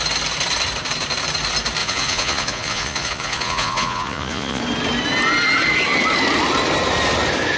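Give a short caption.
White Lightning wooden roller coaster train rumbling along its track.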